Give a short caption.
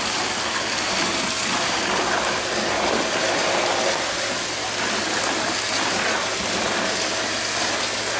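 Stick vacuum running over a hardwood floor, its floor head sucking up scattered debris with frequent crackling clicks and crunches as the bits rattle through. A steady whine from the vacuum comes and goes.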